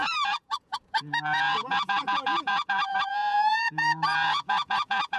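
Goose mouth calls worked as a pair to imitate greater white-fronted geese: rapid high yelps several a second, a long wavering drawn note in the middle, and two short low moans.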